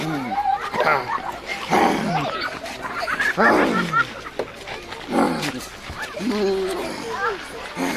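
A person's voice shouting and exclaiming in loud bursts, each sliding down in pitch, with the loudest cries about one and a half and three and a half seconds in.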